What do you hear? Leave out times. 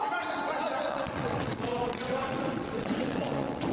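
Live indoor basketball game: a basketball bouncing on the hardwood court, short high sneaker squeaks and players' voices, all echoing in a gym.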